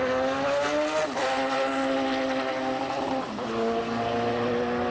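Sport motorcycle engines at full throttle in a drag race. The pitch climbs, then drops at two upshifts, about a second and a half and three and a half seconds in.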